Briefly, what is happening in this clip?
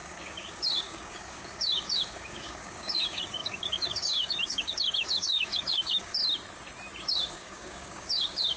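White-eye (kecial kuning) calling.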